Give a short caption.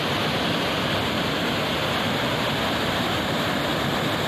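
Muddy floodwater rushing across a hill road, a loud, steady rush with no let-up.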